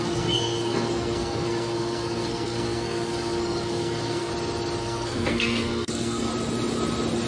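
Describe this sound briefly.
Hydraulic scrap-metal baler's power unit running with a steady hum of several fixed tones.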